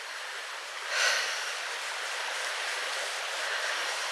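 Shallow stream flowing over stones, a steady rushing hiss, with a brief louder burst of noise about half a second in.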